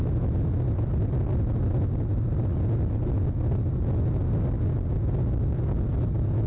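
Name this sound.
rumble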